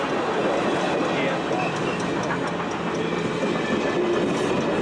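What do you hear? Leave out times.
Reading & Northern passenger cars rolling past close by, their steel wheels running loud and steady on the rails.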